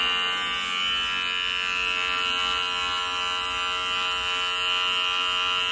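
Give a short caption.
Cordless electric hair clipper buzzing steadily as it is run over the scalp, shaving the head down to stubble.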